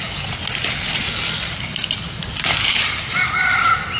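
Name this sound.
rooster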